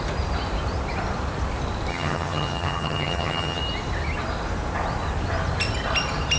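Birds chirping and calling in many short notes, with one long steady whistle about two and a half seconds in and a run of sharper, ringing calls near the end, over a steady low rumble.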